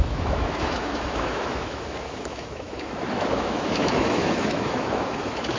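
Sea water rushing and splashing along the hull of a Contessa 26 sailboat under sail, with wind buffeting the microphone at the start. The wash swells again about three seconds in.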